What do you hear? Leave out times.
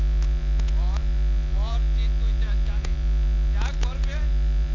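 Loud, steady electrical mains hum in the stage's amplified sound system.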